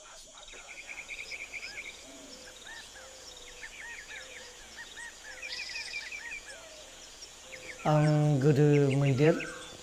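Natural forest-edge ambience: many birds calling with repeated short chirps over a steady high insect drone. Near the end a man's voice speaks loudly for about a second and a half, the loudest sound.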